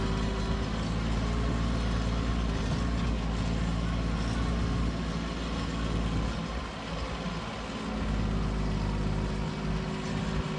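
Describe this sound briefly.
Compact tractor engine running steadily while the tractor is driven.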